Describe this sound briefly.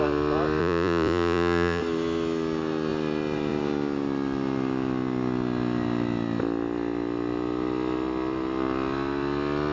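Bullit Hero 125's single-cylinder 125cc four-stroke engine under way.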